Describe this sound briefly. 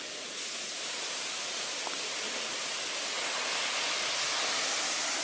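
Tall waterfall, Bambarakanda Falls, pouring down a rock face into its pool.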